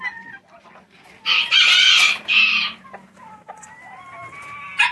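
Bantam roosters crowing: one loud crow about one and a half seconds in, then quieter chicken calls, and another crow starting near the end.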